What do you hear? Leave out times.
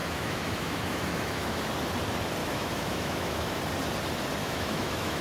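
Steady rush of a mountain stream cascading over boulders as a small waterfall.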